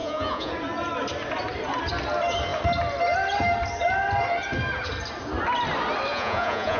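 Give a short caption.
Live basketball play in an echoing gym: the ball bouncing on the hardwood court again and again, with sharp short squeaks and voices calling out over it.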